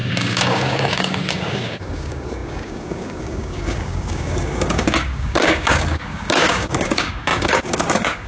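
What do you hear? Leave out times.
Skateboard rolling on concrete, with a series of sharp wooden clacks from the tail popping and the board striking the ground during repeated flip-trick attempts.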